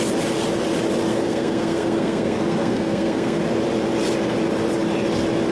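Steady background hum with one droning tone and a faint hiss, even in level throughout; a few faint clicks sound in the second half.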